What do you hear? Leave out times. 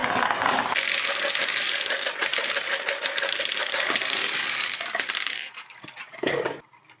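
A shower of small hard balls pouring out of a plastic bottle and clattering onto a hard tabletop, a dense run of rapid clicks. After a short lull the balls click and rattle again, more sparsely.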